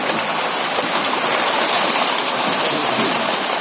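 A dense shoal of large fish thrashing and splashing at the river's surface: a steady, loud rush of churning water.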